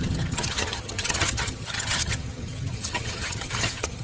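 Aluminium foil crinkling as a foil packet is pulled open by hand, with a dull knock at the very start.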